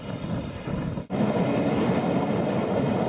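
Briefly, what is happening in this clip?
A steam-hauled passenger train in motion, heard from a carriage window: a steady rumble of wheels on rail mixed with rushing air.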